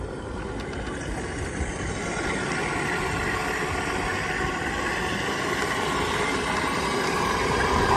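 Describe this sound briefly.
Toy RC off-road car's electric motor whining, its pitch rising and falling as the car speeds up and slows. Splashing and the clatter of tyres on stones go with it as it drives through shallow water and over rocks.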